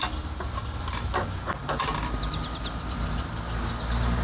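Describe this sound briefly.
Scattered light clicks and taps of small metal parts being handled.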